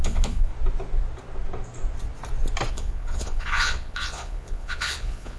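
A small parrot scraping its beak against a copier's plastic tray, heard as a few short scratchy rasps spread over several seconds. A steady low hum runs underneath and stops about five seconds in.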